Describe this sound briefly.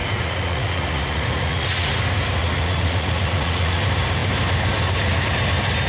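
VIA Rail GE P42DC diesel locomotive approaching with a steady low engine rumble.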